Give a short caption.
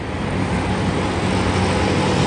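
Road traffic going by on a busy avenue.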